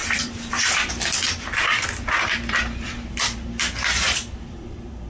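Gem stickers being peeled off their sticker sheet and handled: irregular rustling and crackling strokes that stop about four seconds in.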